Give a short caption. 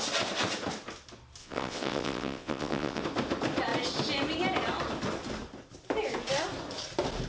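Cardboard shipping box being shaken, tipped and scraped as a heavy boxed Cricut Maker cutting machine is worked out of it: continual rustling and sliding of cardboard on cardboard with many small knocks.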